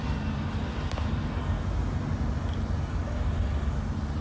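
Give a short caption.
A vehicle's engine and tyres heard from inside the cabin while driving: a steady low rumble with a faint engine hum that drifts gently in pitch.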